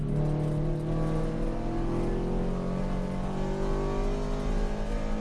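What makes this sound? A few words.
car engine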